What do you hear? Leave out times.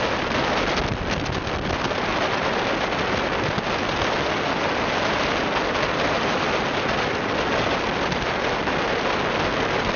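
Steady wind rushing over the microphone of a moving motorcycle, with the bike's running noise underneath.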